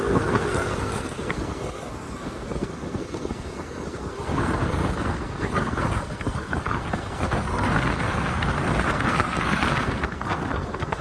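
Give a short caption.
Wind buffeting the microphone of a moving motor scooter, with the scooter's engine running underneath.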